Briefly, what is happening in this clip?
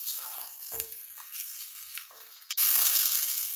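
Food frying in hot oil in a pan.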